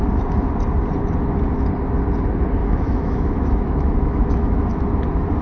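Steady low rumble of outdoor city noise, even throughout, with a few faint high ticks.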